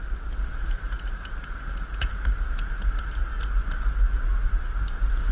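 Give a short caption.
Zip-line trolley pulley rolling along a steel cable: a steady whir, with scattered light clicks and rattles from the hardware and wind rumbling on the microphone.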